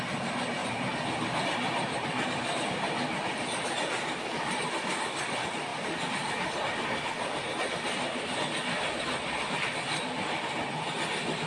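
Passenger train running fast through a tunnel, heard from an open coach doorway: loud, steady wheel-on-rail running noise.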